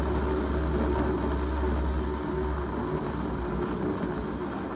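Battery-powered USB portable blender bottle running steadily, its small motor and blade churning a milkshake inside the bottle.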